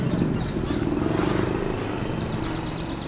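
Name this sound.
birds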